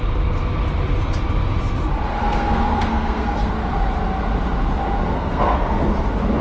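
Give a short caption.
Keisei Skyliner train running, heard from inside the carriage: a steady low rumble of wheels on rail with scattered short knocks and a faint tone that comes and goes.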